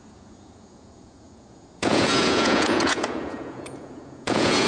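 Two shots from a Sako controlled-feed bolt-action hunting rifle, about two and a half seconds apart. Each is a sudden loud crack followed by an echo that dies away over about a second.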